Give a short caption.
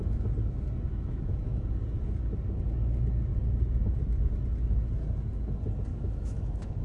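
Car driving over a rough, rutted sandy dirt track, heard from inside the cabin: a steady low rumble of engine and tyres.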